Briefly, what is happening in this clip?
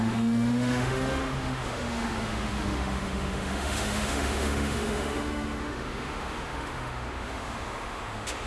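Steady road-traffic rumble of car and truck engines.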